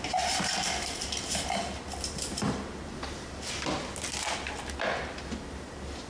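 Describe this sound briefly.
Irregular rustling, clicking and clattering of plastic containers being handled while bark chips and potting mix are scooped into a clear plastic pot.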